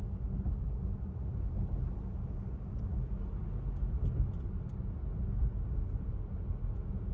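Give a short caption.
Steady low road rumble inside a moving car's cabin: tyre and engine noise at highway speed, with a few faint ticks.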